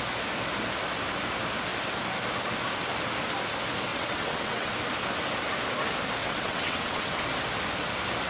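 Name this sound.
rain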